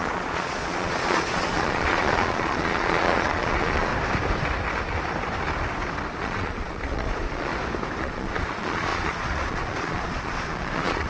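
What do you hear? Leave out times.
Skis hissing and scraping over packed snow on a downhill run, mixed with wind rushing over the camera microphone.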